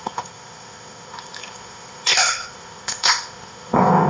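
Small drips and taps as soy sauce is poured into a metal tablespoon, then two sharp clinks about a second apart as the spoon knocks against the ceramic bowl, and a duller knock near the end.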